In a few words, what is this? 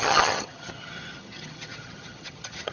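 recoil starter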